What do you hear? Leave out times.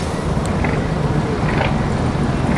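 Vehicle engines running at a bus station: a steady low rumble.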